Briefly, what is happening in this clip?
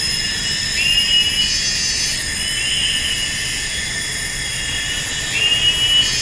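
Forest insects droning in a steady high-pitched whine.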